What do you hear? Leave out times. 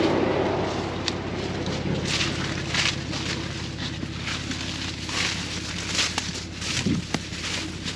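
Corn leaves rustling and crackling as someone walks through a drought-dried cornfield, the stalks brushing against body and camera, with footsteps on dry ground.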